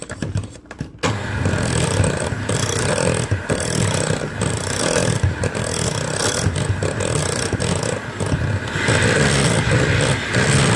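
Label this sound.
hand mixer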